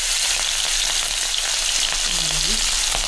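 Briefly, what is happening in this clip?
Rui (rohu) fish steaks, rubbed with salt and turmeric, sizzling in hot oil in a kadai as they are shallow-fried.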